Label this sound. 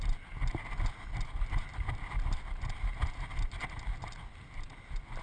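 wind noise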